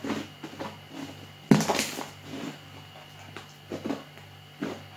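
Foamy slime made with shaving foam being squeezed and kneaded by hand, giving irregular wet squelches and pops, the loudest a sharp pop a little under two seconds in.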